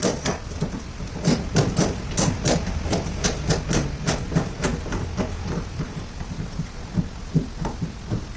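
Scattered light clicks and knocks of a flexible ribbed hose and its fitting being handled and pushed onto a dust collector's port. The clicks are busiest in the first half and grow sparse later.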